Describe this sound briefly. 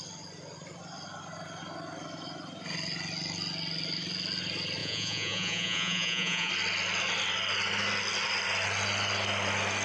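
Heavy diesel trucks labouring up a steep grade as they pass close by, engines pulling hard under load.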